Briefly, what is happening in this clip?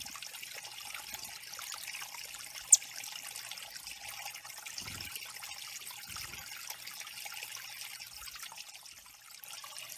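Small garden waterfall trickling steadily over stacked stones into a shallow pebble pool.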